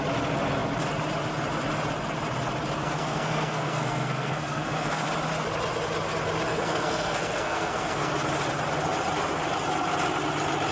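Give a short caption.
Tractor diesel engines running steadily.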